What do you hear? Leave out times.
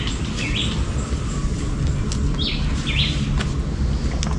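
Birds chirping.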